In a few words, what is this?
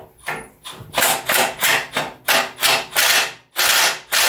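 power wrench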